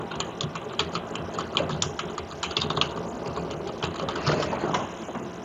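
Computer keyboard typing: a quick, faint run of keystrokes that dies away about a second before the end.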